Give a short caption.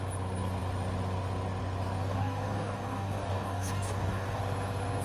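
Caterpillar D6R XL bulldozer's diesel engine working under changing load, its pitch dropping and climbing as the dozer pushes, with a thin high whine that comes and goes.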